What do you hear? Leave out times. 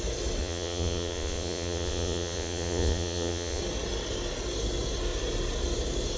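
Aerosol spray-paint can hissing steadily as paint is sprayed onto a clear polycarbonate RC car body.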